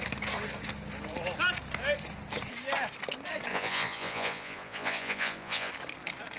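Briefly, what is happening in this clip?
Wooden street hockey sticks clacking against a plastic ball and the asphalt in repeated sharp knocks, with players shouting during play.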